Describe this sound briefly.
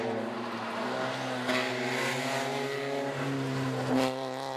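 Rally car engines on a special stage.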